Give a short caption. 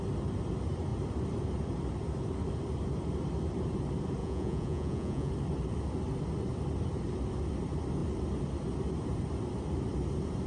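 Steady cabin drone of a Bombardier CRJ-700 in flight: its rear-mounted General Electric CF34 turbofan engines and the rush of air along the fuselage, heard from inside the cabin as an even, deep roar.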